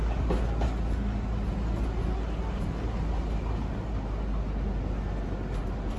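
Narrow-gauge train rolling along the track, heard from inside an open-windowed passenger car: a steady rumble with a few faint clicks near the end.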